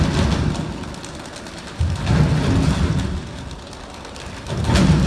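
Audience applauding and cheering, swelling louder three times: at the start, about two seconds in, and near the end.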